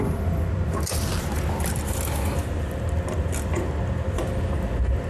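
A few light clicks and scrapes as a steel tape measure is handled and stretched across a metal rail, with one sharper click about a second in, over a low steady hum.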